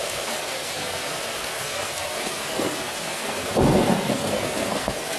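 Steady rain, with a rumble of thunder about three and a half seconds in.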